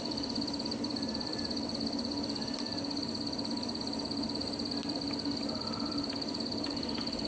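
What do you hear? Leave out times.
Male pheasant coucal calling.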